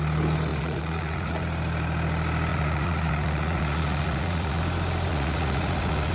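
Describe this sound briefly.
Ford 3000 tractor's three-cylinder engine running steadily as the front loader works snow.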